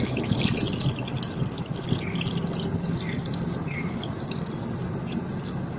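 Liquid poured in a steady stream from a metal pot into a large stainless-steel stockpot of broth, splashing. The sound is loudest at first and eases off as the stream thins.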